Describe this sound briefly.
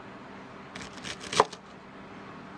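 Cleaver chopping through a bundle of Chinese chives onto a wooden chopping board: each stroke a short crisp crunch of stalks ending in a sharp knock on the wood.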